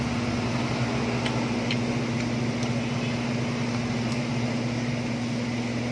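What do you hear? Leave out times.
Steady low electric hum of a running motor or fan, unchanging throughout, with a few faint clicks.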